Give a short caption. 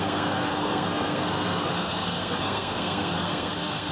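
Loud, steady machine-shop noise: a broad hiss over a low hum, briefly dipping a few times.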